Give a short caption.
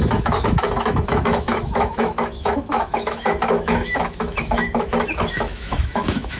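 A flock of chickens clucking as they feed.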